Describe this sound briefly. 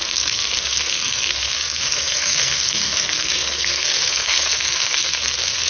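Potato cubes coated in turmeric and salt deep-frying in hot oil in a wok, a loud steady sizzle.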